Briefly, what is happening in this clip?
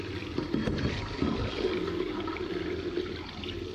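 Water from a mixer tap running into a ceramic basin and gurgling down the pop-up waste into the plastic trap, as the new waste is tested for leaks.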